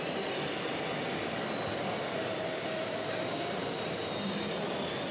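Steady running noise of 1:16 scale RC construction models' electric motors and hydraulics, with a faint wavering whine in the middle, over a constant background hum.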